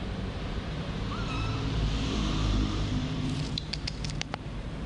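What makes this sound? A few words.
kitten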